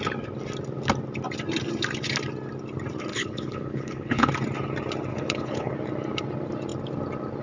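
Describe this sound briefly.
Water lapping and sloshing against the hull of a small wooden outrigger boat, with a few short sharp knocks.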